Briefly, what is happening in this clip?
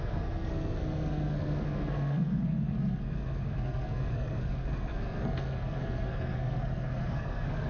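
2015 Harley-Davidson Dyna Low Rider's Twin Cam 103 V-twin running at speed under heavy wind rush.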